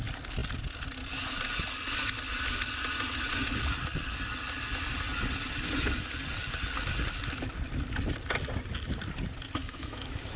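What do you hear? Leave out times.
A cyclocross bike ridden at race pace, with wind rumbling on the microphone over steady tyre noise and the rattle of chain and frame on rough, dry ground.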